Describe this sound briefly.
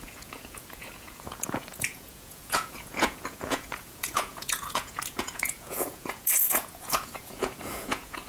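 Close-miked eating of jajangmyeon, wheat noodles in black bean sauce: wet chewing with many short mouth clicks and smacks.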